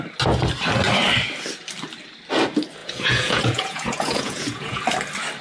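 Eating sounds at a table: irregular clicks of spoons against plates and bowls, with short slurping and chewing noises from people eating dumplings and soup.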